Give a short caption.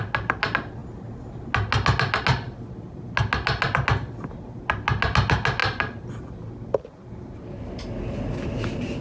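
A steel chisel being tapped into the wood at the shoulder of a wooden hammer handle to cut the tenon: five quick runs of about eight light, sharp taps each.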